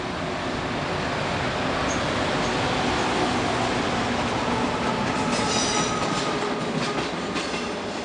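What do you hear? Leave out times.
JR Freight EF200 electric locomotive hauling a freight train, approaching and passing on a curve.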